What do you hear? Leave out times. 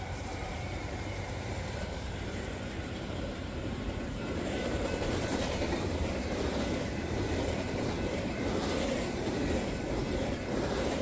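Freight train passing close by at speed: the trailing GE diesel-electric locomotives rumble past first.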